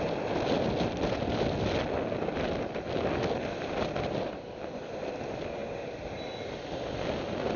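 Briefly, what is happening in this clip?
Wind and road noise from a bicycle-mounted camera riding in city traffic.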